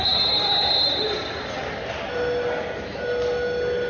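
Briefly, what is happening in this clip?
Sounds of an indoor basketball game in a gym: a basketball bouncing amid people's voices.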